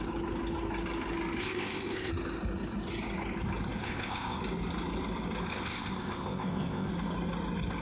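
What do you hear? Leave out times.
Tractor diesel engine running steadily while powering a tractor-mounted pole-erection crane.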